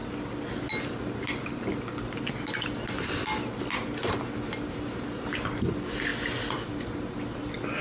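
Plastic spoons clicking and scraping against a plastic baby bowl in irregular sharp clicks, thickest around the middle, with soft chewing and mouth sounds from a toddler eating.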